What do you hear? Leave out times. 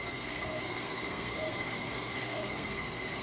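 Operating-room equipment noise.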